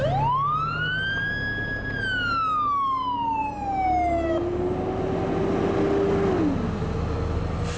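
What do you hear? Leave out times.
Emergency vehicle siren.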